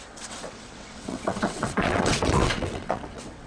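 A run of knocks and heavy thuds about halfway through, the sound of bulky things being handled and set down close by.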